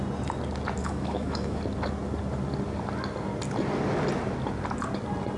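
Close-miked chewing of a soft cream-filled milk sweet (malai sandwich), with scattered light clicks of a fork against a china plate.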